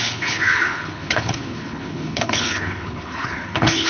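Steel spoon stirring thick curry in a stainless steel pot: wet stirring with a few sharp clinks of metal against the pot.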